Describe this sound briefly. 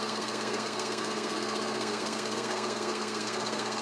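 8mm film projector running steadily: a constant whirring hum with the fast mechanical clatter of the film being pulled through.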